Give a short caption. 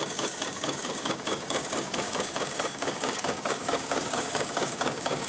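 Small twin steam engines of a quarter-scale model logging steam donkey running steadily, with a rapid, even beat of exhaust and moving parts.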